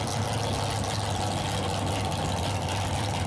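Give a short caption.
A two-seat dragster's V8 engine idling.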